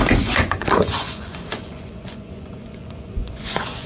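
Sheets of cardstock rustling and tapping against a tabletop as hands shift and press them, with several short clicks in the first second and a half, then quieter handling.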